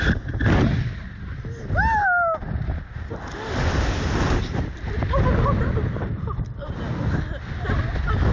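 Wind rushing over the ride-mounted camera's microphone as the reverse-bungee capsule swings through the air, a heavy rumble throughout. Over it the two girls shriek and laugh, with one long falling squeal about one and a half seconds in.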